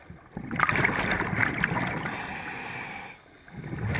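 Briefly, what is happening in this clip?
A scuba diver breathing through a regulator underwater.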